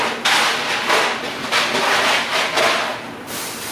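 Small cardboard boxes of macaroni and cheese being set down one after another on a floor mat: a quick series of dry knocks and rustles, quieter near the end.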